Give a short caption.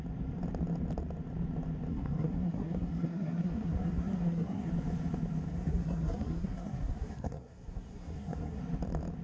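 Wind rushing over a bike-mounted camera's microphone and tyre noise on asphalt as a road bike rides at speed, with a steady low hum underneath and a few brief dips in level.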